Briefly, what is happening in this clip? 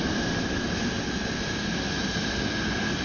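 Steady high-pitched whine of a parked cargo jet and its ground equipment on the airport apron.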